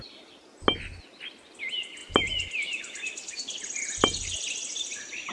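Miniature clay bricks being set down one at a time, giving three soft knocks about two seconds apart over steady birdsong. A loud brief burst comes right at the start, and near the end a quick, even run of plopping clicks begins, about five a second.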